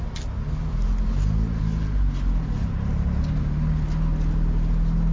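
A car engine running close by, coming in about half a second in and growing a little louder, its pitch drifting slightly.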